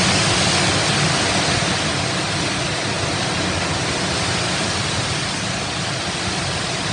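Steady rain falling on a wet paved patio and lawn: an even hiss.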